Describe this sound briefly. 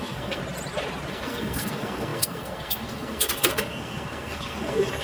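Slide-hammer puller working on a Cat C9 injector sleeve: a few sharp metal clanks.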